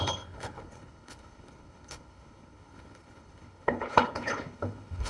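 Metal parts of a chrome bathtub drain clinking: one sharp, briefly ringing clink just after the start, then a quick cluster of clattering clinks about three and a half seconds in as the twist-top stopper is worked into the drain.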